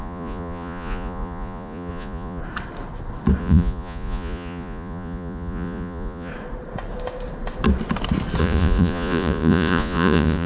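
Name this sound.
footsteps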